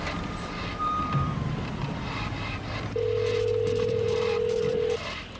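A single steady telephone line tone, about two seconds long, starting about three seconds in, heard over a low steady drone; earlier a thin tone glides up, holds and falls away.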